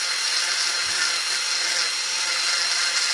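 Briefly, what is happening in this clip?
Handheld rotary tool with a fine tapered burr running at high speed and grinding into mesquite wood. It makes a steady high whine.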